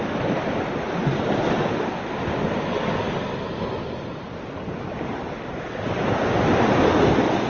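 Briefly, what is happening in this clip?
Gulf of Mexico waves breaking and washing onto the shore.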